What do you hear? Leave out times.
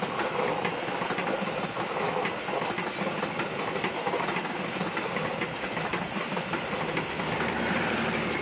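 Long locomotive-hauled passenger train passing close by at speed: a steady rumble and rattle of carriages and wheels on the rails.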